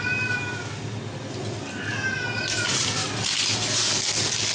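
A cat meowing: three drawn-out calls, the last near the end. A burst of rustling, crackling noise from about two and a half seconds in is the loudest sound.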